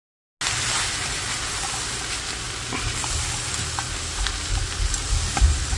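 Frying-pan sizzle as seared mushrooms and onions are tipped from one pan into a skillet of fried cabbage and Brussels sprouts, starting about half a second in, with scattered light ticks and low bumps from the pans that grow toward the end.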